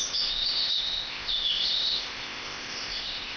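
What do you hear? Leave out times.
Birds chirping and calling over and over, with a faint steady hiss underneath.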